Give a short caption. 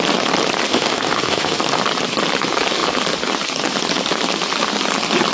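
Light rain pattering steadily as a fine crackle.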